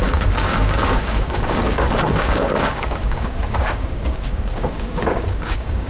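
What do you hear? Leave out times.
A dove cooing, with rustling and knocks from a bag being loaded onto a motorbike.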